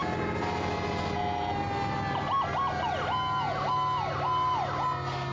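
Several fire truck sirens sounding together. One siren's pitch rises at the start and again near the end, and in the middle another siren sweeps rapidly up and down about twice a second over steady held tones.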